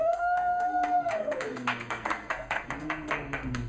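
An audience member's rising cry, held about a second, greets the revealed card, with a lower voice under it; then a small audience claps for the rest of the time.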